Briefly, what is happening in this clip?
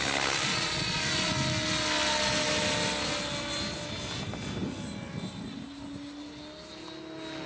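Blade 700X electric RC helicopter flying 3D aerobatics.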